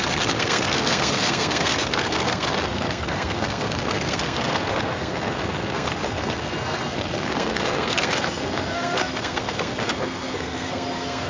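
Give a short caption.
Helicopter in flight heard from inside the cabin: a loud, steady din of engine and rotor mixed with rushing wind.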